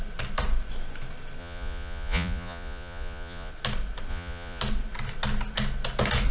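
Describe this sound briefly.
Computer keyboard typing: keys clicking in short, uneven runs of keystrokes.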